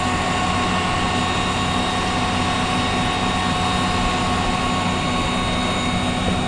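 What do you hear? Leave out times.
Concrete mixer truck's diesel engine running steadily, with a low rumble and a steady hum, as concrete is discharged down its chute onto a rebar-reinforced slab.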